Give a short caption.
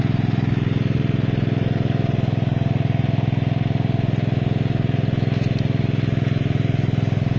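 A small engine-driven water pump running steadily at constant speed, with an even hiss of water spraying from perforated irrigation hoses.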